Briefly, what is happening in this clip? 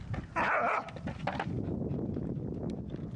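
Skateboard wheels rolling over rough asphalt with a steady low rumble and scattered clicks, carrying an Entlebucher puppy.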